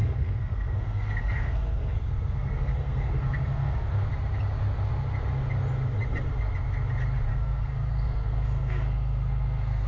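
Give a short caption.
Ford L-9000 fire truck driving slowly, its engine and road noise making a steady low rumble.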